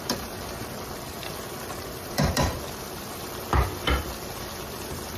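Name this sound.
stirring spoon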